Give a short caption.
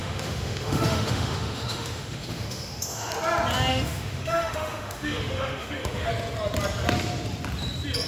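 Basketball dribbled on a gym floor, bouncing repeatedly, mixed with players and spectators calling out across a large gym.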